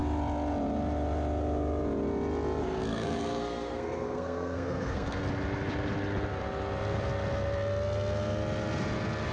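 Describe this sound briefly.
Sport motorcycle engines on the move, with wind rush on the microphone.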